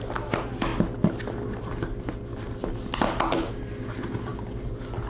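Cardboard box being opened by hand: flaps pulled up with papery rustling and sharp taps and scrapes, a run of them about half a second to one and a half seconds in and a louder cluster around three seconds in.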